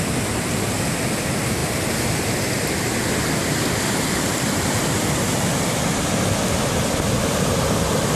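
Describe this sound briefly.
A mountain river in spate pouring over a rock ledge as a waterfall of white water: loud, steady rushing water.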